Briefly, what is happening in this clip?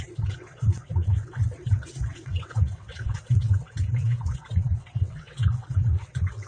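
Aquarium aeration bubbling: water gurgling in an uneven run of low burbles, with fine popping of bubbles at the surface.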